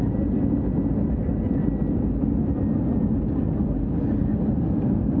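Steady jet-engine and airflow noise inside the cabin of an Airbus A320-200 on approach, a constant low rumble. A faint high tone rides on it and fades out about halfway through.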